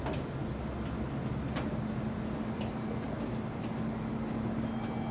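KiHa 47-series diesel railcars approaching slowly in the distance: a faint steady engine hum under background hiss. A few sharp clicks come through, the two clearest about a second and a half apart, and faint high steady tones sound near the end.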